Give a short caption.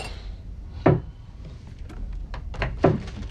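Scattered knocks, clicks and small thuds of objects being handled and set down on a wooden desk, over a low steady hum.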